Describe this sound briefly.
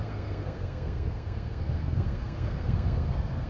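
Car driving on city streets.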